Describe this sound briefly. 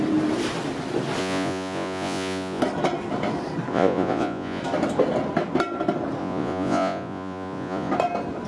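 Aluminium pressure cooker bodies clinking and knocking against one another and the concrete as they are set down in rows and stacked, with a steady background din.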